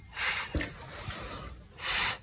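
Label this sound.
blowing through straw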